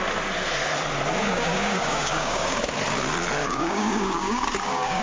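Peugeot 307 WRC rally car's turbocharged two-litre four-cylinder engine, driven hard, its note repeatedly rising and falling, over a steady hiss of tyres on gravel.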